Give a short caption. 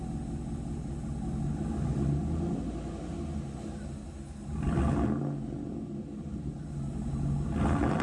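GMC Sierra 5.3-litre V8 running through an exhaust with 5-inch tips.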